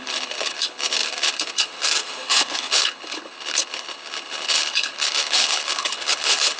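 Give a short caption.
Scattered light clicks and taps of a MacBook Pro aluminium display lid and its LCD panel being handled and lifted apart, irregularly spaced.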